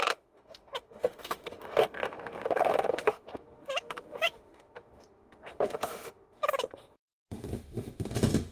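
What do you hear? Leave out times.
Knocks and clatter of jars, a scoop and a plastic milk jug being handled and set down on a kitchen counter.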